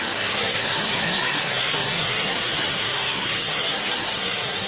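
Heavy stormy rain pouring down steadily, a dense even hiss, with the low hum of traffic driving on the wet road underneath.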